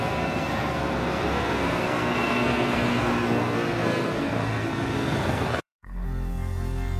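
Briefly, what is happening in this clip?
Road traffic passing close by: a small truck, cars and motorcycles with engines running and tyres on the road, steady throughout.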